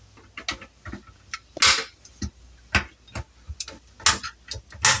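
Doors and tailgate of a 1/32-scale Toyota RAV4 model car being pushed shut by hand: a series of sharp clicks. Four are stronger, about a second apart, and fainter ticks fall between them.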